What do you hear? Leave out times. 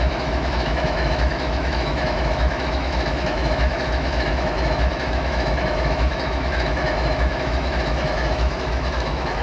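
GE ES44AC diesel-electric locomotive with its V12 GEVO diesel engine idling steadily: a low, pulsing rumble with a steady whine above it.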